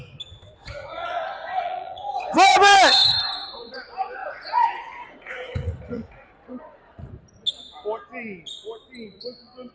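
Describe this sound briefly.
Basketball game sounds on a hardwood gym court: sneakers squeaking, the ball thudding as it is dribbled, and voices calling out.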